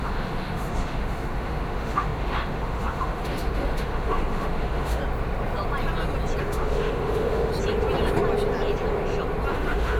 Huangpu District, Shanghai - Line 8 (Shanghai Metro)
from Laoximen Station to South Xizang Road Station, Binaural recording, Zoom H6+ Soundman OKM II